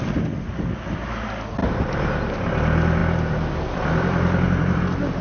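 Motor vehicle engine running steadily, a low hum that comes in about one and a half seconds in and breaks off briefly a couple of times, over outdoor background noise.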